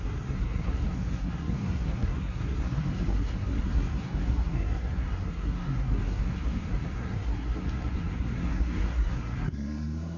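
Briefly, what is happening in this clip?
Steady low rumble of a car driving on the road, heard from inside the cabin.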